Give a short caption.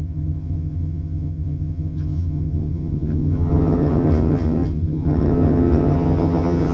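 Single-turbo LS V8 in a drag Camaro running with a heavy low idle rumble.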